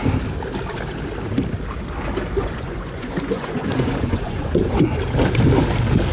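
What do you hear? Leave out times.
Wind buffeting the microphone over sea water washing against breakwater rocks, with a few short knocks from handling gear.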